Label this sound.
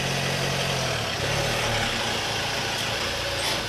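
ute engine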